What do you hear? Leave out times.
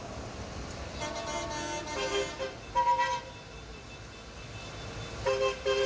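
Horns on passing tractors tooting several times over the low rumble of their diesel engines. Some of the toots are two-tone.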